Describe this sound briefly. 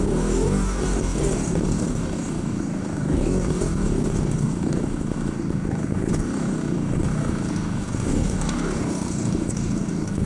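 Trials motorcycle engine idling with repeated throttle blips.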